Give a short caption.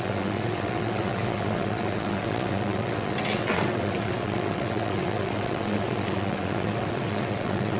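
Steady machine hum with several constant low tones, under a few brief rustles and light knocks of the salmon fillet being handled and wrapped in paper towel and plastic film.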